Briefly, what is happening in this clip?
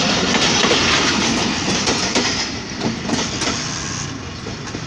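Millat Express passenger coaches rolling past at close range, the wheels clattering over the rail joints in a steady clickety-clack.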